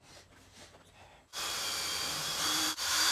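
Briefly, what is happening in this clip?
Pine and spruce table parts knocked and shifted into place, with scattered sharp wooden knocks and clicks.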